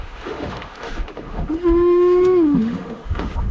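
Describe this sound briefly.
Small boat drifting on open sea: water lapping and slapping against the hull with wind and scattered knocks.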